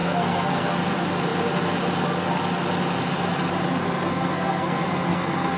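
Homemade petrol-vapour gas torch burning steadily with a hissing flame during brazing, over a steady mechanical hum with a fast, even pulse.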